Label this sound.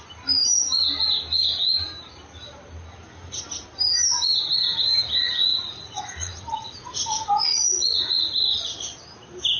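bird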